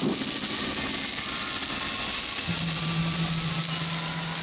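Heavy rain, a steady even hiss. A low steady hum comes in a little over halfway through.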